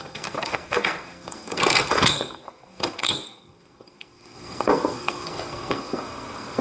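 Clicks and knocks of a door being opened and passed through, with camera handling, the loudest knock about two seconds in and a sharp click a second later. A brief dead silence follows, then a faint steady hiss with a single knock.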